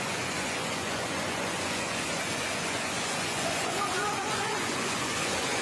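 Fast shallow water rushing over and below a concrete weir: a steady, even hiss of white water. Faint voices come through a few seconds in.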